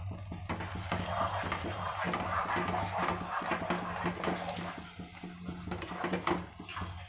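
A spatula stirring and scraping soft, wet vermicelli upma in a pot, with many small scrapes and clicks. Near the end come a few sharper knocks of the spatula against the pot. A low steady hum runs underneath and stops near the end.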